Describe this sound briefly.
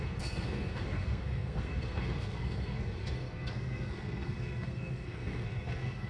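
Freight train cars rolling past at a grade crossing.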